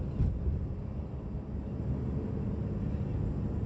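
Steady low rumble of road and engine noise inside a moving car's cabin, with one brief knock about half a second in.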